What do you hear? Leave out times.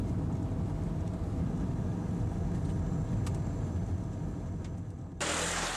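Steady low rumble of a car driving, engine and road noise heard from inside the car.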